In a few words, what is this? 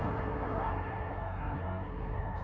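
vehicle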